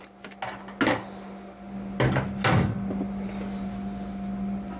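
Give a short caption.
Irregular metallic clicks, taps and a few louder knocks from hand tools and parts being handled at the front of a Dodge 318 V8 while a part of the timing set is fitted.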